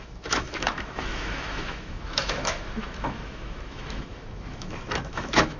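Outdoor ambience with a steady low rumble and a scattered series of sharp clicks and knocks, mostly in close pairs, the loudest near the end.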